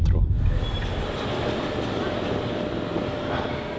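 Car cabin road rumble for about the first second, then a steady rolling noise of two wheeled suitcases being pulled across a tiled floor.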